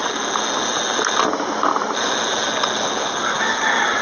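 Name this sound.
camera zoom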